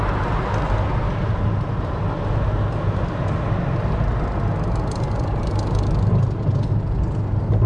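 Gerstlauer bobsled roller coaster train running along its steel track: a steady low rumble from the wheels, with a few sharp rattles near the end.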